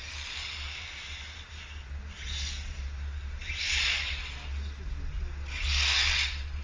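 Radio-controlled car driving past close by on an asphalt track, each pass a short swishing hiss of tyres and motor, the loudest about three and a half and six seconds in, over a steady low hum.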